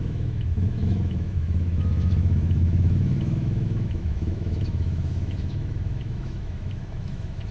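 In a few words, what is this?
car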